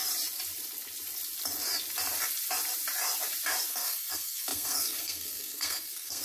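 Raw mango pieces sizzling in hot oil in a black karahi while a metal ladle stirs them, scraping and knocking against the pan again and again.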